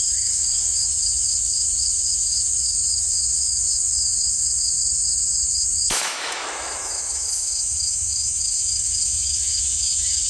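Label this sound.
pistol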